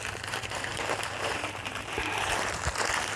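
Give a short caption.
Bag and packaging rustling and crackling as clothes on hangers are unpacked, with a few sharper clicks.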